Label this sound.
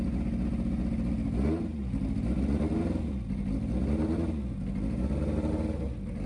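race car engine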